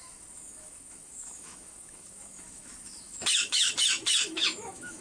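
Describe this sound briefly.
Indian ringneck parakeets calling.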